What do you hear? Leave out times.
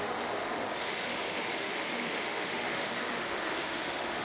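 DAIDO plate rolling machine running as its rolls turn and bend a thick steel plate: a steady mechanical grinding noise with thin whining, squealing tones.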